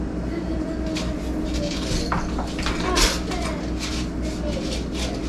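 Kitchen background: faint voices in the room and a few light knocks and clatter of tableware over a steady low hum.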